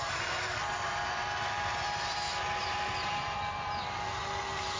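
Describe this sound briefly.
Huina 580 radio-controlled hydraulic excavator's electric hydraulic pump whining steadily over a dense mechanical hiss. Its tone steps and slides in pitch as the boom, arm and bucket are worked.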